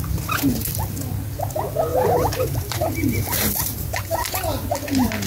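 Francolins feeding at a seed feeder: faint, soft low clucking calls over and over, with quick ticks and taps of pecking and scratching on the wooden log.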